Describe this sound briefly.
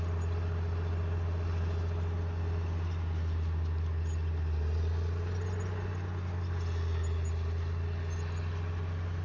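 Crawler bulldozer's diesel engine running steadily under load while the machine clears ground, its pitch rising and falling slightly as the load changes.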